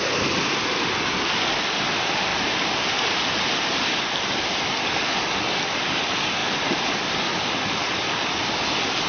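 Rough, fast-moving water rushing steadily, an even unbroken noise.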